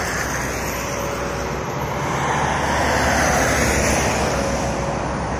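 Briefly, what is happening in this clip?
Steady city road traffic, with passing vehicles swelling louder a few times.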